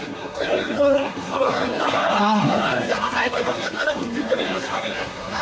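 Crowd chatter: several people talking at once, with one voice coming through louder about two seconds in.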